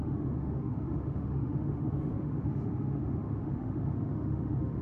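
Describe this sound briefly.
Steady cabin noise of a Boeing 757-300 in flight: jet engine drone and rushing airflow with a low, even hum, heard from a window seat near the wing.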